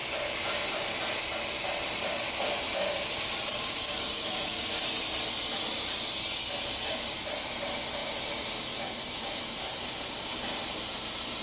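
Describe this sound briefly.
CNC plasma cutter torch cutting metal plate: the plasma arc gives a loud, steady hiss.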